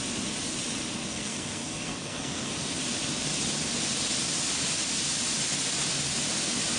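Steady hiss of gas escaping from hydrogen peroxide decomposing into a mass of foam in a flask, growing a little louder about halfway through.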